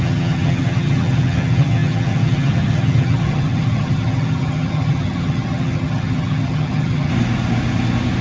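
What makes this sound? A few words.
hum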